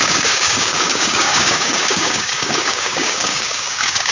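Fish thrashing in the shallow water trapped inside a net as it is hauled ashore: many small splashes running together into a steady churning.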